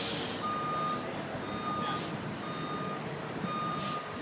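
Forklift backing up under a heavy load, its reversing alarm beeping about once a second over the running engine, with a few short hissing bursts.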